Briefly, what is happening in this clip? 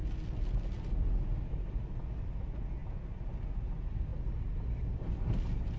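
Heavy, steady low rumble inside a Kenworth W900L semi truck's cab at highway speed in high wind: wind buffeting the cab over engine and road noise.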